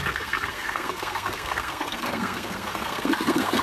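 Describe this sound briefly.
A 1960 Standard Cadet toilet flushing.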